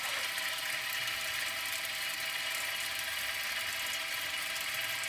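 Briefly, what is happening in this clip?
Homemade disc-type brushless motor on an ESC, running steadily and driving a small water pump through a toothed timing belt. A steady whine of several tones sits over the hiss and splash of the pumped water jet.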